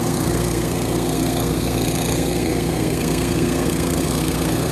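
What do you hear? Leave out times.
John Deere TRS24 snowblower's engine running steadily under load as the machine throws snow out of its chute.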